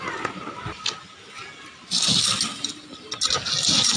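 A few faint clicks, then from about two seconds in a stone muller crushing and scraping dried red chillies, cumin seeds and garlic on a flat stone grinding slab (sil-batta), a repeated gritty crunching of stone on stone that grows dense near the end.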